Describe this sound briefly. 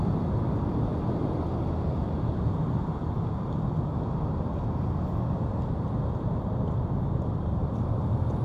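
Steady road traffic on a busy city street, a continuous din of passing vehicles.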